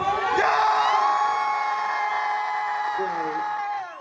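Concert crowd cheering and whooping, swelling about half a second in and dropping away sharply near the end.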